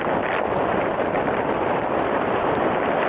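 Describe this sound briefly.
Wind rushing over a microphone mounted on the outside of a moving car, mixed with tyre and road noise, with a few faint crackles.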